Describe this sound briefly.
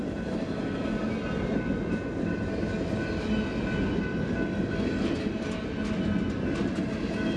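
Union Pacific mixed freight train's cars rolling past a grade crossing: a loud, steady rumble with the clickety-clack of wheels over the rail joints.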